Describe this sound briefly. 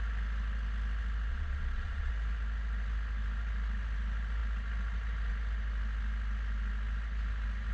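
John Deere 6120 tractor's four-cylinder diesel running steadily under the load of pulling a three-furrow plough, picked up close from the bonnet with a heavy, constant low rumble.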